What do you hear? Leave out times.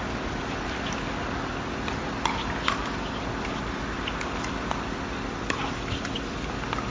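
Outdoor court ambience.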